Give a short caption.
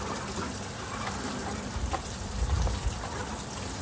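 Small garden waterfall trickling steadily.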